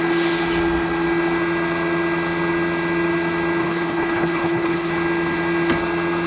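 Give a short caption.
Drill press spindle running with a steady whine while a 2 mm drill bit bores through a small aluminium block, with a few faint ticks.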